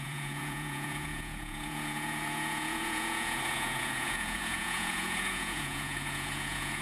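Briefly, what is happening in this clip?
Spec Racer Ford's engine at racing speed, heard onboard over a steady rush of wind.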